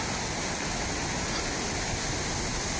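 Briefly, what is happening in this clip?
Steady rushing of a waterfall, growing gradually louder.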